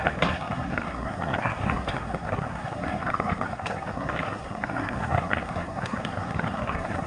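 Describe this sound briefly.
Kimchi stew boiling in a stainless steel pot.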